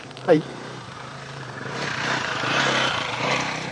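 Dirt bike engine revving as it climbs a muddy hill. The sound builds from about one and a half seconds in, is loudest in the middle, and eases slightly near the end.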